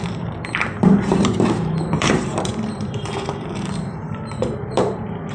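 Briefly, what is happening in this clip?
Metal ladle stirring thin lentil soup in a steel pot, knocking and scraping against the pot with a handful of sharp clinks.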